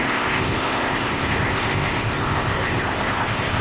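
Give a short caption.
Hino FB light truck's diesel engine running steadily as the truck drives slowly, heard from inside the cab.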